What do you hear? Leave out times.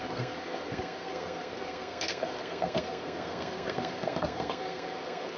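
Steady hum and wash of an aquarium's pump and filter.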